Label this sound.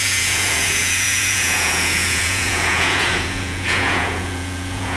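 power tool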